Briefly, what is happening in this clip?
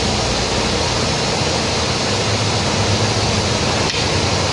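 Steady rushing hiss of a stove burner under a pan of vegetables boiling in water.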